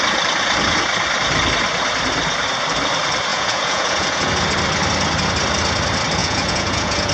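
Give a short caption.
Caterpillar 3306 inline-six turbo diesel of a 1999 Sterling L9511 dump truck running steadily.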